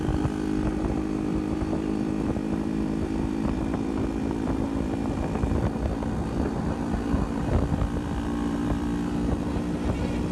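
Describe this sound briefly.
Yezdi motorcycle engine running steadily at cruising speed, heard from the saddle.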